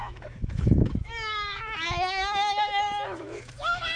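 A child's voice held in one long, wavering high cry lasting about two seconds, starting just after a second in, with a short low rumble just before it.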